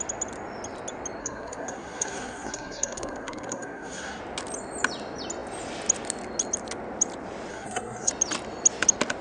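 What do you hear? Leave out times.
Small garden songbirds calling around a seed feeder: many short, high chirps and repeated call notes, with scattered sharp taps and clicks, over a steady background hum.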